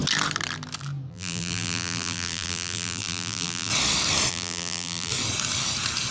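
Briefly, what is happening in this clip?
Aerosol spray paint can spraying.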